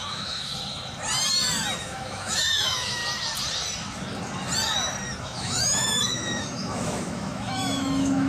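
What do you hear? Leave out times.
Young kittens mewing.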